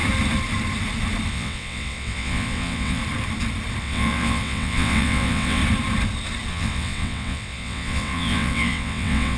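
Wind buffeting the microphone over waves surging and washing against jetty rocks, a steady rumbling noise that rises and falls.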